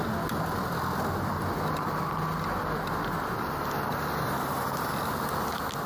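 Road traffic noise on a busy city street, with a double-decker bus running close by and a low engine hum that comes and goes.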